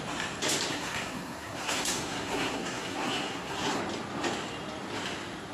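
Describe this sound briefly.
Steel reinforcing rods clinking and scraping irregularly, about eight sharp clicks spread unevenly, as a ram moves and tugs about on top of the pile.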